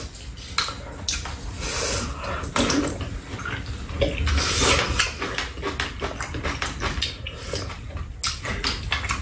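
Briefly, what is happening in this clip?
Close-up eating sounds: slurping and chewing, with spoons and chopsticks clicking against bowls and a pan many times.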